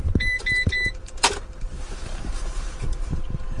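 Ram ProMaster dashboard key-in-ignition reminder chime: three quick high beeps, then a single click about one and a half seconds in.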